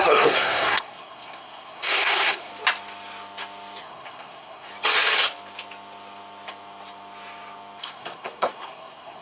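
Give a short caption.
Stick (arc) welder on steel.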